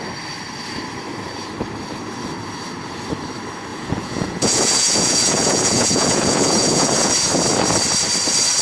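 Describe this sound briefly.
T-45 Goshawk jet trainer's turbofan engine running at idle with a steady high-pitched turbine whine over a rushing roar.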